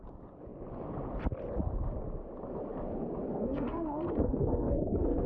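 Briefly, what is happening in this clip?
River rapids rushing loudly close to the microphone.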